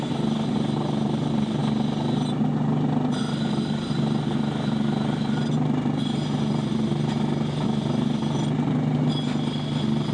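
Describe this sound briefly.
Bench grinder running with a steel plaque held against its spinning wheel to brighten the freshly hot-stamped metal: a steady motor hum under a dense rushing hiss of the wheel on steel. The hiss breaks off briefly several times while the motor hum runs on.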